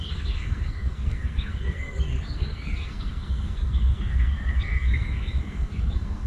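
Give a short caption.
Songbirds chirping and singing repeatedly over a steady low rumble of wind on the microphone.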